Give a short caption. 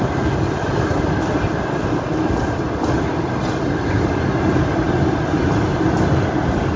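Passenger coaches of a long-distance train rolling past at a platform: a steady rumble of wheels on the rails, with a few sharp knocks.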